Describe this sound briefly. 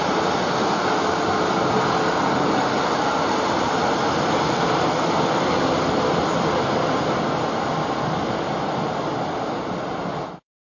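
A Sprinter diesel multiple unit approaching and running past, its underfloor diesel engines and wheels on the rails making a steady rumble that swells slightly as it comes alongside.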